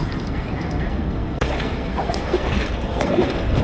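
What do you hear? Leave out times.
Shallow water sloshing around a wading person's legs and hand.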